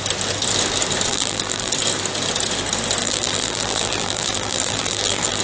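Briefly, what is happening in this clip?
Hail falling.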